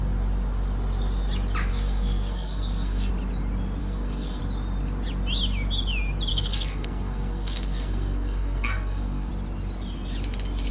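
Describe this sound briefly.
Birds chirping now and then over a steady low background hum.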